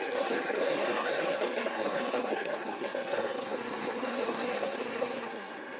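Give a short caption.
Fire Maple FMS-300T canister gas stove burner running at high output, a steady roar with a high hiss that comes and goes. The valve is turned up too high, so the flames lift off the burner head.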